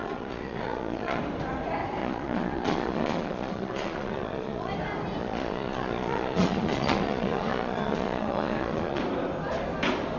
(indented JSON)
{
  "title": "beijing, forbidden city",
  "date": "2010-04-07 16:34:00",
  "description": "forbidden_city, leaving, people",
  "latitude": "39.91",
  "longitude": "116.39",
  "altitude": "53",
  "timezone": "Asia/Shanghai"
}